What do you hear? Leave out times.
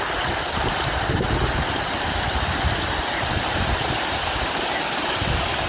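Steady rush of shallow water pouring over a low ledge between rocks, with wind buffeting the microphone as a gusty low rumble.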